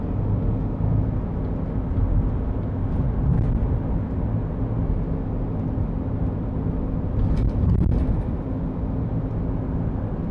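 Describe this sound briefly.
Inside a moving Ebusco battery-electric city bus: a steady low rumble of the ride.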